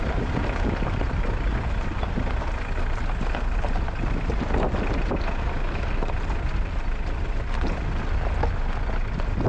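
Mitsubishi Pajero driving on a rough, unpaved road: steady engine and road noise with wind rumbling on the microphone.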